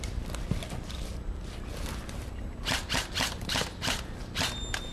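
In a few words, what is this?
airsoft gun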